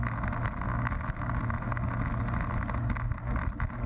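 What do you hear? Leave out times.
Jet ski engine running at speed, with water spray and wind rushing past the handlebars.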